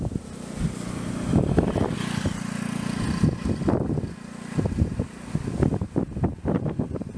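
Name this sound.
wind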